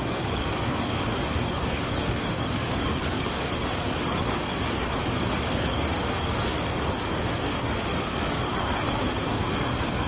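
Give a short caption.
Steady high-pitched insect drone.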